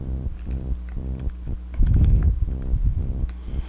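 Scattered faint clicks over a low electrical hum that pulses about four times a second, with a short, slightly louder rustle about two seconds in.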